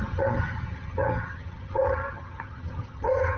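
A dog barking faintly: about five short barks at uneven intervals.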